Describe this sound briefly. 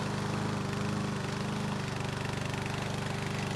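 Engine of a remote-control tracked lawn mower running steadily, its pitch dipping briefly a few times.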